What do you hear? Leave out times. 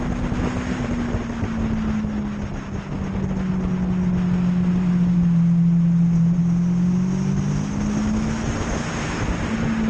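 Motorcycle engine heard on board at track speed under steady wind rush, its pitch rising and falling gently as the throttle is worked through the bends.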